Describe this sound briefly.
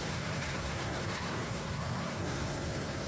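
Diced tomatoes and scrambled egg sizzling in a hot stainless steel wok as a metal spatula stirs them, with a few light taps and scrapes of the spatula against the pan.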